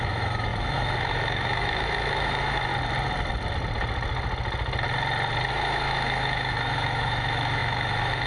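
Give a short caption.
ATV engine running steadily as the quad rides over a sandy dirt trail, its low engine note shifting a few times with the throttle.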